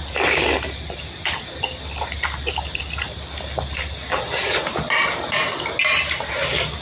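Metal fork and spoon clinking and scraping against a ceramic plate as noodles are twirled and lifted, with the sharpest clinks near the end. Noodles are slurped in between.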